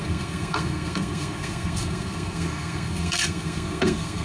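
Black plastic drain-pipe fittings being handled and fitted together: light clicks and a brief scrape, then one sharp plastic knock about four seconds in, over a steady low hum.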